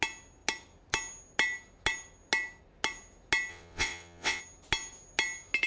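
Blacksmith's hand hammer striking a glowing-hot 4142 steel bar on an anvil, about two blows a second, each blow with a short metallic ring, while the taper of a hot-cut chisel is forged. The hammering stops just before the end.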